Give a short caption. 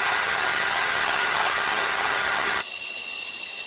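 Router on a shop-built router lathe, its bit cutting the corners off a spinning hexagonal wooden blank on the first pass: a steady high whine with a rough cutting noise.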